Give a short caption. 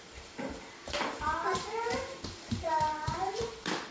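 Toddler babbling in short high-pitched bursts, with a few sharp knocks of a plastic sippy cup on a wood floor.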